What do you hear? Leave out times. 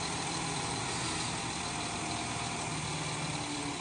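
Scania P360 hooklift truck's diesel engine running while the hydraulic hook arm folds in.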